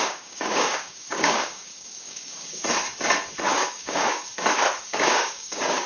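Rhythmic scrubbing or scraping strokes on a wet concrete barn floor, about two a second, as the floor is worked clean.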